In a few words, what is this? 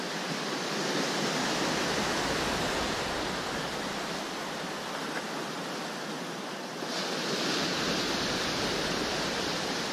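ocean waves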